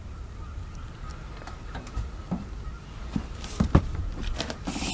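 Scattered light clicks and knocks of a rod and reel being handled at the boat's rod holders while a hooked catfish is fought, over a steady low rumble.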